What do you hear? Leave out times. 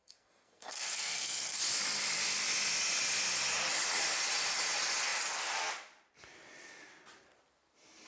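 Cordless drill boring into pumice-block masonry through a metal drywall profile for wall plugs.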